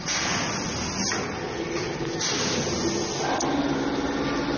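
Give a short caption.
Facial tissue packaging machine for soft plastic-film packs running.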